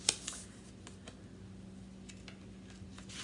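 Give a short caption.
A few short paper rustles and soft clicks as a hardcover picture book is handled and its page turned.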